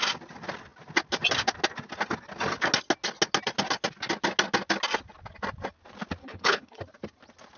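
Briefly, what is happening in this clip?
Plastic sack and bags rustling and crinkling as clutter is handled and sorted by hand, a dense run of crackles, clicks and small knocks.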